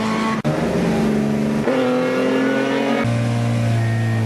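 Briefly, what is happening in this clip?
Competition cars' engines revving hard and accelerating away under full throttle, several cars one after another. The engine note climbs and drops back again and again through the gear changes.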